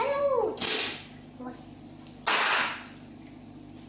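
A small air-filled plastic bag burst with the hands, giving one loud sharp bang about two seconds in. Before it come a child's short rising-and-falling vocal sound and a softer sharp burst about half a second in.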